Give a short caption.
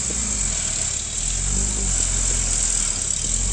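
UAZ Patriot SUV's engine revving under heavy load as it tries to climb out of a stream onto a steep bank, its wheels spinning in the water.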